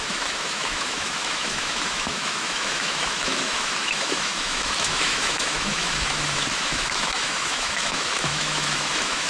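Steady hiss of rain falling on a lake's surface, with a few sharp ticks about two-thirds of the way in.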